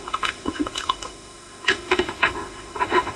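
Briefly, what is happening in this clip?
Close-up mouth sounds of someone biting and chewing ripe banana: irregular wet clicks and smacks.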